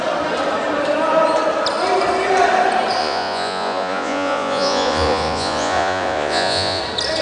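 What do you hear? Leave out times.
Basketball game in a sports hall: a ball bouncing on the wooden court under spectators' chatter.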